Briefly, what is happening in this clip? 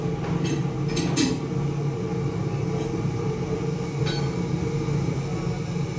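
A steady mechanical hum, like a motor running, with scattered clicks and light knocks of tools or metal.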